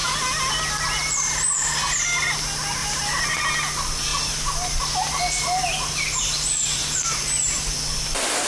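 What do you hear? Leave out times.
Mixed calls of tropical forest birds: whistles and chatters over a long, fast series of evenly repeated notes.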